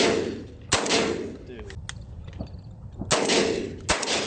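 Four shotgun blasts fired at doves, in two pairs about a second apart, each dying away in a short echo.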